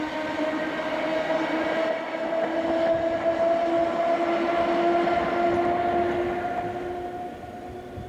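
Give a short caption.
PKP ET41 twin-section electric locomotive running past, its motors giving a whine that rises slowly in pitch over rolling noise.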